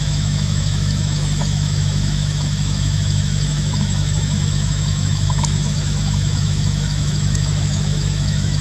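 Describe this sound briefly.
Steady outdoor background sound: a constant low hum under an even high-pitched drone.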